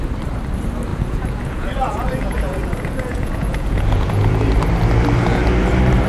Hbf Bremen - square ambience
Bremen Hbf, main station, Sunday evening ambience on square
(Sony PCM D50, DPA4060)
Bremen, Germany, 14 September 2014